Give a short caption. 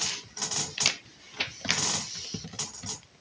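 Close handling noise.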